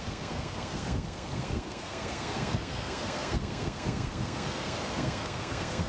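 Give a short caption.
Strong wind buffeting the microphone.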